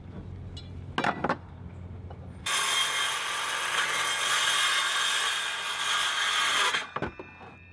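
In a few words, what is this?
circular saw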